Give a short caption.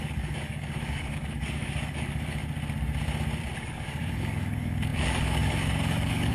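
Motorcycle engine running under way with wind and road noise.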